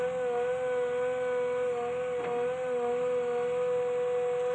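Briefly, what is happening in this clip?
JCB 3DX backhoe loader's diesel engine and hydraulic system running, heard close up at the control valve block: a loud steady whine whose pitch wavers slightly, with a few short knocks.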